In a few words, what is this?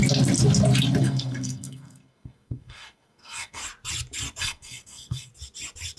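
faucet, leather burnisher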